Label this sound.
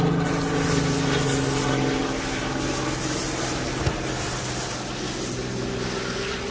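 hose spray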